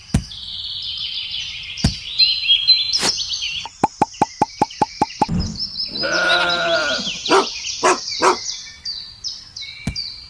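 Birds chirping steadily. About four seconds in comes a quick run of clicks, and a little later a drawn-out animal call, most like a sheep or goat bleat.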